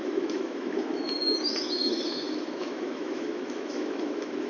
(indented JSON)
{
  "title": "Mikisew Provincial Park, Canada - Hermit thrushes",
  "date": "2016-07-20 20:45:00",
  "description": "Hermit thrushes calling in the woods, at the end of a beaver pond. Telinga stereo parabolic mic with Tascam DR-680mkII recorder. EQ and levels post-processing.",
  "latitude": "45.82",
  "longitude": "-79.52",
  "altitude": "374",
  "timezone": "America/Toronto"
}